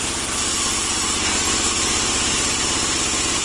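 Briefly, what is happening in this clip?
Sawmill band saw and its drive machinery running steadily while pine slabs are fed through the blade to be cut into boards.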